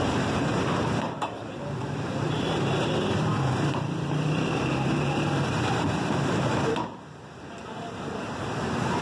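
Busy roadside ambience: traffic and people's voices. Four sharp knocks come at intervals of about three seconds.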